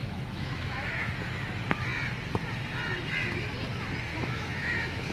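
Outdoor ambience of a barefoot football kickabout on grass: a steady low rumble with faint, scattered children's voices, and two sharp knocks a little over half a second apart, about two seconds in, from the ball being kicked.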